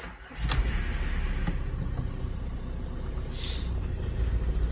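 A couple of clicks, then about half a second in a Volkswagen Golf IV's engine comes up loud and runs with a steady low rumble.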